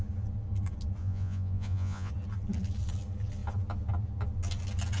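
Clear plastic film over a diamond painting canvas crinkling as the canvas is handled and laid flat, with scattered small clicks and a denser burst of crinkling near the end. A steady low hum runs underneath.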